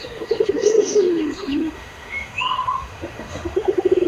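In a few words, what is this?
pigeon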